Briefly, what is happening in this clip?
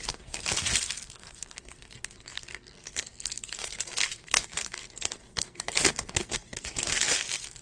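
Foil trading-card pack wrappers being torn open and crinkled by hand, in irregular bursts of crackling with short quieter gaps between.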